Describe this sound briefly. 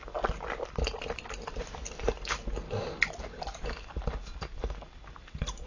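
Close-miked chewing and biting of a thick slab of raw salmon sashimi, with many small mouth clicks and several louder bites spread through.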